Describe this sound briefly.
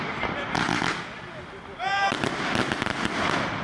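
A 288-shot 'Triplex' firework cake (U31415) firing continuously.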